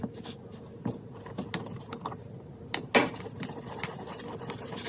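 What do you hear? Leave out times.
A metal spoon scraping and clinking in a small bowl as a sauce is stirred, in scattered light clicks.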